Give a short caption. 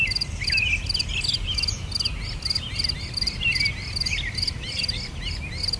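Nature ambience of a rapid, even, high-pitched chirring, like insects, with many short bird chirps over it and a steady low rumble underneath.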